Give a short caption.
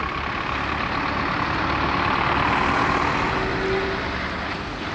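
Road traffic passing close by.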